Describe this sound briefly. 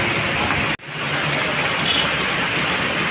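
Heavy rain on a flooded street with traffic moving through the water: a steady, loud rushing noise over a low vehicle hum.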